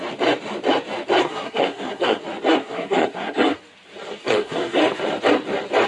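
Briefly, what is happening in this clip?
Handsaw ripping a thin wooden board lengthwise, a fast run of back-and-forth rasping strokes.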